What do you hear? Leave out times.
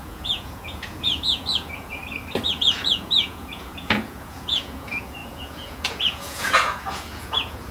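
Young chickens peeping and trilling in short, rapid, high call series over and over, with a few sharp knocks as the birds move about on a wooden floor, over a low steady hum.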